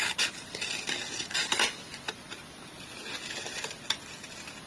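Small scissors snipping through cardstock around a stamped image: a series of short, light snips with one louder, sharp click a little under two seconds in.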